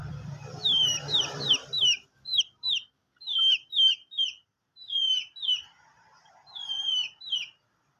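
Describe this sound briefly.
Chicks peeping.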